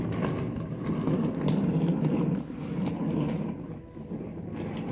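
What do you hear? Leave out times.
Motorized toy train running over wooden track.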